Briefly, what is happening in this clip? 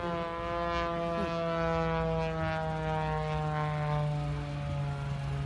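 Engine and propeller drone of a single-engine aerobatic plane flying past.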